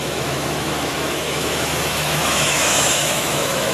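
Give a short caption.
Pakistan Railways passenger coaches rolling past close alongside: a steady rumble and rush of wheels on rail under a low hum.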